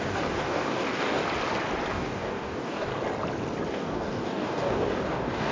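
Small sea waves washing and lapping over the sand at the water's edge, a steady rush of water.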